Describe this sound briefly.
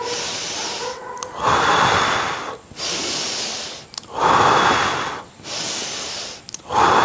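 A man breathing deeply and audibly in and out through a slow breathing exercise done with hands pressed at the navel: about six full breaths, each with a louder and a softer half.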